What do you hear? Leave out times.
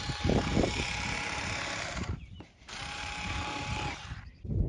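Cordless electric rotary cutter running with a steady motor whine as it cuts through fiberglass cloth.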